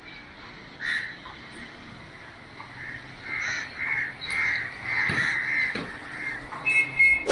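Crows cawing several times over a steady outdoor background, with a sharp click near the end.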